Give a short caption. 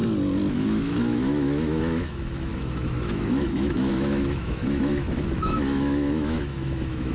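Dirt bike engine running hard on a trail ride.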